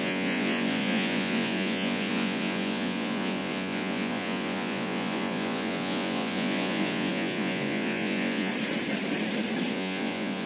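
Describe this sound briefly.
Freight train's covered hopper wagons rolling past, a steady noise of steel wheels running on the rails.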